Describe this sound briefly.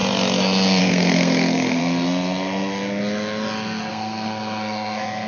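Gasoline-engined radio-control Pitts Special model aircraft flying, its engine and propeller note rising and falling as it manoeuvres.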